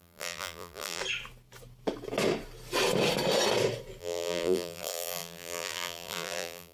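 Tefal glass bathroom scale being handled: its plastic battery cover clicked shut, then the scale turned over and set down on a tiled floor. The result is a string of sharp plastic and glass clicks and knocks, with a longer scrape about two and a half seconds in.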